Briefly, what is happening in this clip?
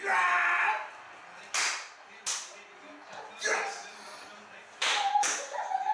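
Excited shouts and laughter from a man and a boy.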